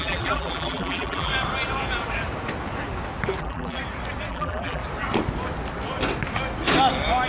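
Football practice field sounds: distant voices calling out across the field, with a few sharp thuds in the second half, like footballs being caught or hitting the turf.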